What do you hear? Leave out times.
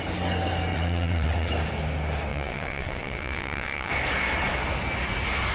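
Engine noise of a low-flying airplane passing over.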